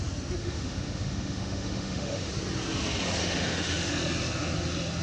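Engine drone that swells about two and a half to three and a half seconds in and eases off again, like a motor passing by.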